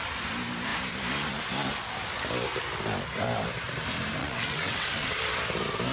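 Off-road dirt bike engines revving hard as two riders pass close by, the pitch rising and falling with each throttle blip. The sound grows louder from about half a second in.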